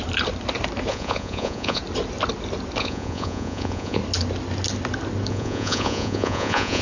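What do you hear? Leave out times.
A person chewing food, with soft mouth sounds and scattered small clicks and crunches.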